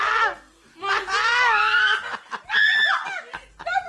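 People laughing in three bursts, with short breaks between them.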